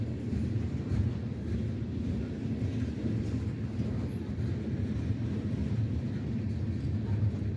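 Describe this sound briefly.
Freight train of tank cars rolling past: a steady low rumble of steel wheels on the rails.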